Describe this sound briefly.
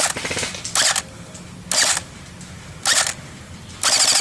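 ICS L85A2 airsoft electric gun firing on full auto, a fast even clatter of shots.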